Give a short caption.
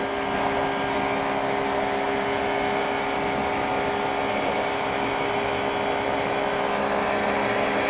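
Black & Decker PW1300TDW electric pressure washer (1300 W motor driving a three-piston axial pump) running under load with a steady whine, its jet spraying against rubber car floor mats.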